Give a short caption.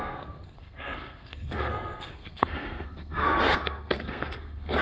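A man breathing hard from exertion while walking.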